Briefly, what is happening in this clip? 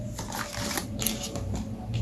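Tarot cards being laid down and turned over on a table: faint, scattered soft clicks and slides of card on card, over a quiet low room hum.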